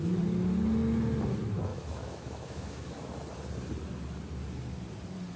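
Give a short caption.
Outboard motors of a speedboat running steadily at speed, with water rushing past the hull.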